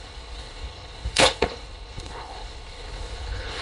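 Compound bow shot from full draw: a single sharp crack of the string releasing about one and a half seconds in, followed a fraction of a second later by a second, fainter knock.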